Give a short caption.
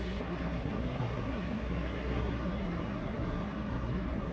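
John Deere 1600 wide-area mower's engine running steadily under load.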